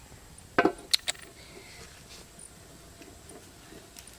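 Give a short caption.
Aluminium pot lid set down on a steel wok.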